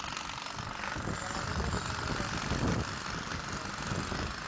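An engine running at idle, a low uneven rumble that swells loudest for a moment about three seconds in.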